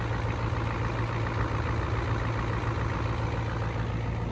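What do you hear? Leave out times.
1993 Ford F250's 7.3-litre IDI V8 diesel idling steadily, warming up after a cold start.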